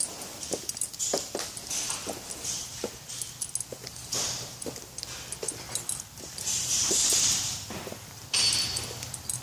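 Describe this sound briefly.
Irregular light clicks and knocks with a few brief rushes of hiss, over a faint low hum: footsteps and phone handling as the camera is carried across a tiled showroom floor.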